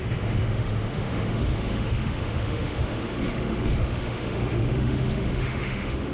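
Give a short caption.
A motor vehicle engine running steadily: a low hum under outdoor noise, with a few faint clicks.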